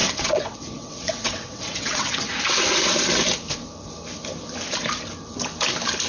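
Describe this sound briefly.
Kitchen sponges squeezed and pressed in soapy water in a stainless steel sink.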